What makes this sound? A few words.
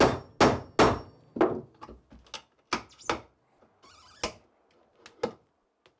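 hammer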